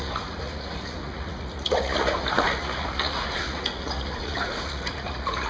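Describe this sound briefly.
Water splashing and trickling from kayak paddle strokes, the blade dipping and dripping at irregular intervals.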